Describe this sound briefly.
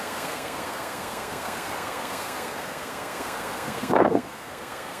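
Steady wind blowing on the microphone over the wash of sea water from a moving ship.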